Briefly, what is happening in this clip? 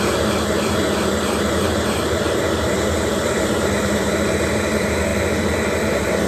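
Handheld gas soldering torch burning with a steady hiss, its blue flame heating a sterling silver pendant to solder the jump ring.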